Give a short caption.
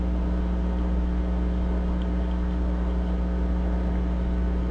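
Steady electrical hum: a low drone with a stack of even tones above it, unchanging throughout.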